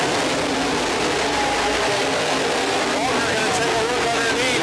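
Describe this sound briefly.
IMCA Dirt Modified race cars' V8 engines running on a dirt oval, several engines at once, their pitch rising and falling as they accelerate and lift through the turns.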